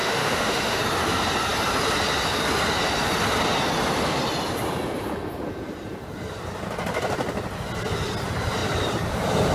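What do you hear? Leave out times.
Passenger trains passing close by: a rushing noise of wheels and car bodies with clickety-clack over the rail joints, swelling and fading in three passes.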